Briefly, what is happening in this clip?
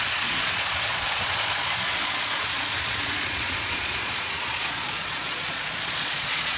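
Märklin 3015 H0 model SBB 'Crocodile' electric locomotive pulling a freight train on three-rail AC track: a steady mechanical whir of the motor, gears and running wheels.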